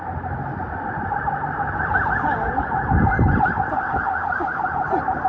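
A siren sounding in quick, repeated up-and-down yelps. About three seconds in there is a brief low rumble.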